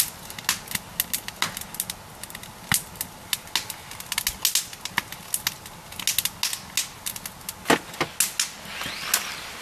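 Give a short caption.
Wood fire crackling in a steel fire pit.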